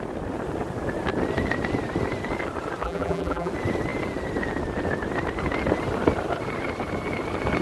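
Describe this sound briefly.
Wind rushing over the microphone.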